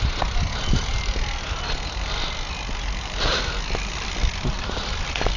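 BMX bike riding fast over a packed dirt trail: a steady low rumble of tyres and wind on the microphone, with a handful of sharp knocks and rattles from the bike over bumps.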